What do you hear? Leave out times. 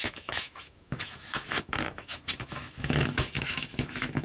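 Sheet of origami paper being folded and creased by hand: crinkling and rustling in irregular spells with short pauses.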